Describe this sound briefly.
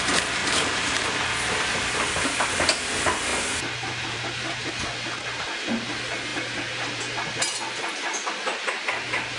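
Shop outsole stitching machine: a long steady hiss with a low hum.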